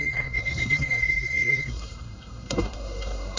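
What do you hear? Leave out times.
Car parking-sensor warning from an MG car.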